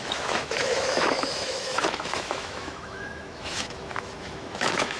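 A few footsteps and light knocks as a person moves close across a room.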